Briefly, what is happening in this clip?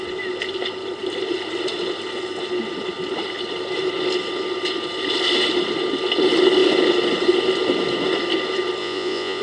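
African elephants wading and splashing in a waterhole.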